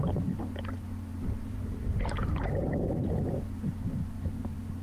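Underwater camera audio: two bursts of bubbling, gurgling water, the second one stronger, over a steady low hum.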